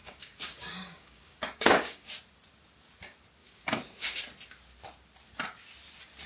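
Scattered sharp knocks, taps and rustling from a person handling and pulling at the leggings she is wearing, with one louder knock about one and a half seconds in.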